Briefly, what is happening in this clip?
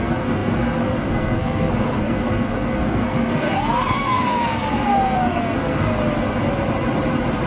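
Steady fan noise and hum from a rack of running Apple Xserve cluster nodes.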